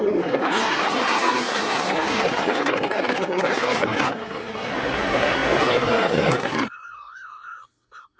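Wind rushing over the microphone of an open Polaris RZR side-by-side driving at speed, with the engine's steady drone showing through in the second half. About seven seconds in it cuts off suddenly to a short wavering, warbling high tone.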